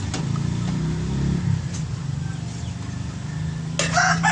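A rooster crows about four seconds in, loud and drawn out, over a steady low rumble.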